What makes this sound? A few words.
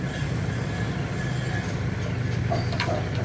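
car engine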